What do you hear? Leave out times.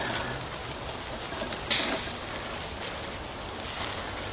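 Beef steak sizzling on a wire grill over a campfire, with the fire crackling. A few louder bursts of sizzling stand out.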